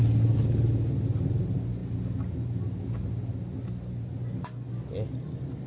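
A steady low engine hum, loudest at the start and fading away, with a single sharp tap about four and a half seconds in.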